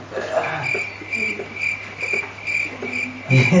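A cricket chirping steadily, about two high chirps a second, with faint murmuring voices underneath.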